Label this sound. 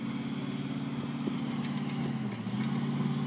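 truck engine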